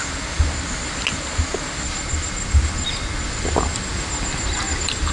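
Steady high-pitched chirring of insects in the grass and trees, with a couple of faint sharp clicks.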